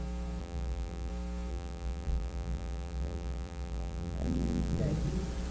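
Electrical mains hum, a steady buzz with a stack of evenly spaced overtones, slowly fading. Faint, distant voices come in about four and a half seconds in.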